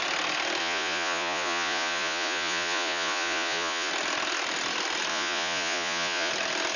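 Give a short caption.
Power tool motor running at full speed with a steady, loud whirr.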